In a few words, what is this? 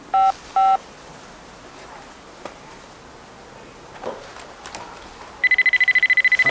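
mobile phone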